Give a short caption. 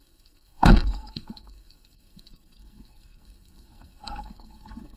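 Saber 90 band speargun fired underwater.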